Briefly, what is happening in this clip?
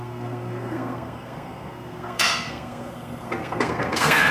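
Elevator car travelling in its hoistway, heard from the car top.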